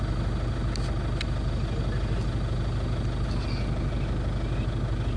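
Steady low engine hum, with a few faint clicks about a second in.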